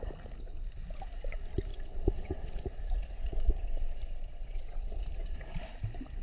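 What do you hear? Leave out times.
Underwater water sound heard through a submerged camera housing: a muffled low rumble and gurgling with scattered sharp clicks and crackles.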